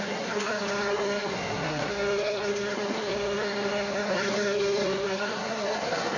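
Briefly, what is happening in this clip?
A 1980 Hoover Junior U1036 upright vacuum cleaner running steadily as it is pushed over a rug: a motor hum with a steady pitched whine over the rush of air.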